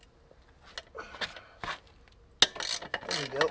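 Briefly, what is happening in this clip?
Socket ratchet on a long extension clicking as it works a skid plate bolt loose: a few scattered clicks and knocks.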